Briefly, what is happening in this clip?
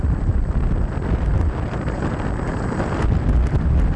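Wind buffeting a small onboard camera's microphone, a loud low rumble that comes in gusts.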